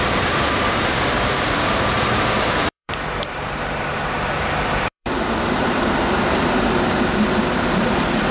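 Passenger river boat under way: a steady rushing drone of engine, water and wind. It cuts out completely for an instant twice, about three and five seconds in.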